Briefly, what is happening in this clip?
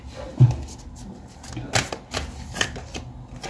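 Tarot cards being handled and laid down on a table: soft, irregular flicks, slides and taps of card stock, a few sharper ones among them.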